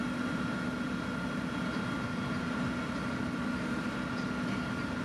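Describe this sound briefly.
Motor grader's diesel engine running steadily: a constant low hum with a thin, steady whine above it, unchanging throughout.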